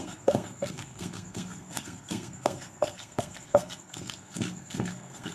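Wooden pestle pounding a soft mash of cooked chana dal and meat in a stone mortar: irregular dull knocks against the stone, about two a second.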